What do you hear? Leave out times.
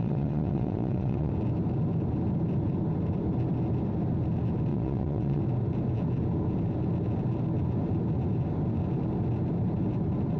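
Jet airliner cabin noise in flight: the engines and the rushing air making a loud, steady, low drone that does not change.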